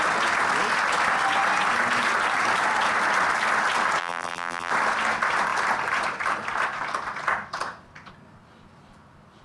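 Audience applauding, dense clapping that dies away about seven and a half seconds in.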